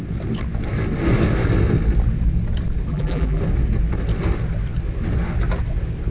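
Steady low rumble of a small motor running, with wind buffeting the microphone and a few light knocks.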